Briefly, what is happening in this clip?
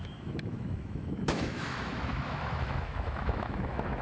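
Aerial firework shells bursting: a string of sharp, loud bangs at irregular intervals.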